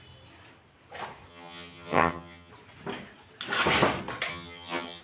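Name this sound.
plastering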